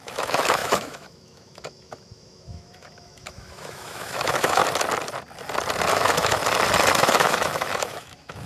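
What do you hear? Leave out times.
Small RC drift car's tyres and electric motor running over gritty, dusty ground, picked up by a phone mounted on the car itself.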